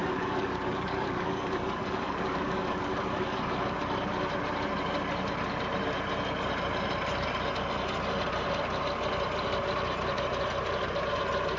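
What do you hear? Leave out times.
International Harvester Farmall 140 tractor running steadily, driving a PTO buzz saw whose big circular blade spins with a steady whine.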